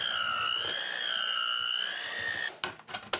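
Electric hand mixer running in cookie dough, a high motor whine that wavers slightly in pitch for under three seconds and then cuts off, followed by several sharp knocks.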